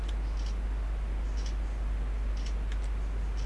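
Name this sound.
ticking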